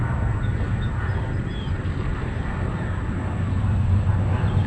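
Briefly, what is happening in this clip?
Twin-motor electric RC speedboat running a pass out on the lake.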